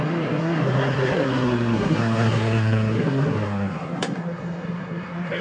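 Motor vehicle passing on the street: engine and tyre noise swells to a peak a little past the middle, then fades, with a faint falling whine. A single sharp click comes near the end.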